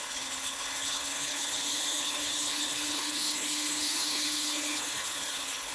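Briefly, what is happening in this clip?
Handheld rotary tool with a small ball cutter spinning up and running with a steady high whine, biting into a wooden rifle stock to cut small divots for epoxy bedding to key into. Short rougher grinding bursts come and go as the cutter presses into the wood.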